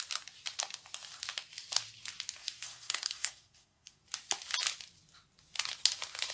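Small clear plastic bags full of diamond painting drills crinkling as they are handled and turned, in short bursts with brief pauses.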